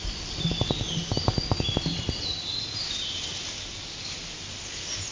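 A tarantula tapping the ground with its legs: a run of about ten faint, soft taps over a second and a half, the percussive signal it uses to communicate. Under it runs quiet forest ambience with high chirping.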